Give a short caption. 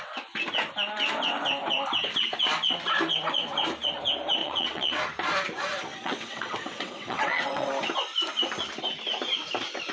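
A flock of chickens clucking and calling while feeding, with many short taps from beaks pecking at food.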